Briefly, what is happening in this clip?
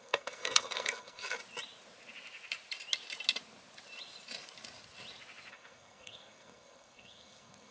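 Clanks and clatter of a metal cooking pot and firewood at a wood-fired clay hearth as the fire is tended with a stick.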